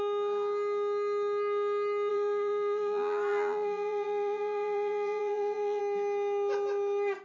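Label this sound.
shofar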